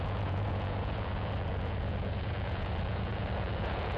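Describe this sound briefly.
Antonov An-2 biplane's nine-cylinder radial engine running steadily, loud and unchanging.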